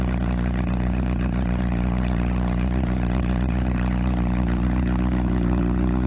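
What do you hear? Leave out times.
Honda CB1000R Black Edition's inline-four engine idling steadily after a cold start, through a full aftermarket exhaust system.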